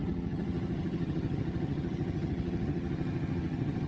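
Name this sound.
car engine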